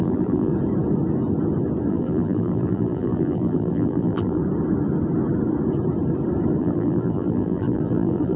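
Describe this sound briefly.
Steady low roar inside a jet airliner's cabin in flight, heard from a window seat over the wing: engine and airflow noise.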